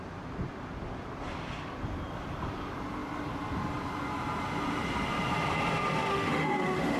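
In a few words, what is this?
train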